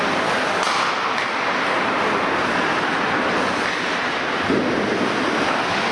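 Steady rushing noise of an ice hockey game in a rink, with faint scrapes and clicks through it and a louder low rush about four and a half seconds in.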